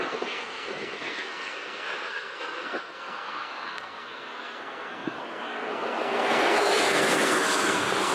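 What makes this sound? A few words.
jet engine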